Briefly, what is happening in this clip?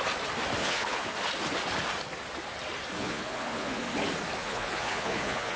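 River water running over a stony bed, with irregular splashes as a European bison bull wades through the shallows.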